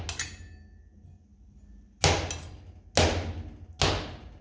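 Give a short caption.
Metal spatulas chopping cucumber pieces into ice cream base on a metal cold plate for rolled ice cream.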